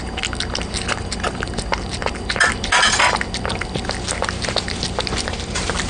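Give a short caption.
Brown tabby cat eating soft, watered-down canned wet cat food from a bowl: steady wet chewing made of many small clicks.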